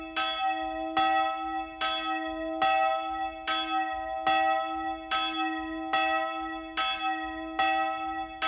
Wyspa Sobieszewska, Gdańsk, Poland - Dzwony